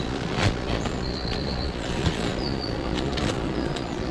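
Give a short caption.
Small birds chirping and whistling short high notes over a steady outdoor background hiss.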